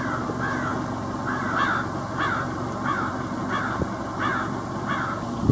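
Crows cawing, a run of about ten caws at roughly two a second, then a loud sudden sound about five seconds in.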